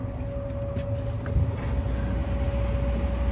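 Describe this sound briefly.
Sunrise Express sleeper train (a 285 series electric multiple unit) running, heard from inside the carriage: a steady low rumble with scattered clicks and a faint steady tone.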